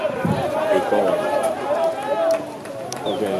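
A single sharp crack of a baseball hitting bat or leather about a third of half a second in, then several voices shouting and calling out across the field.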